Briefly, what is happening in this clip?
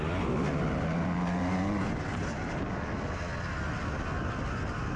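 Yamaha YZ250 two-stroke motocross engine being ridden hard, revving up and down. Its pitch repeatedly climbs and drops as the rider accelerates and shifts gears.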